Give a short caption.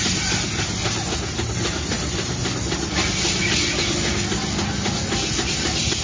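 Pressure-washer water jet spraying a motorcycle: a steady hiss of spray with water splashing off the bike.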